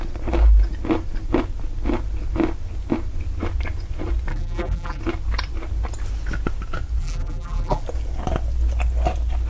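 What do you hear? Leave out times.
Close-up crunching and chewing of a dry white chalky chunk: a rapid run of sharp crunches as pieces are bitten off and ground between the teeth.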